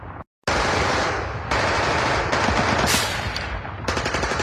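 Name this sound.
gunfire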